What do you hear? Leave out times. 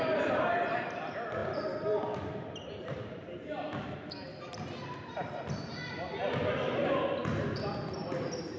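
Basketball being dribbled on a hardwood gym floor, with sneaker squeaks and indistinct shouts from players, all echoing in a large gym.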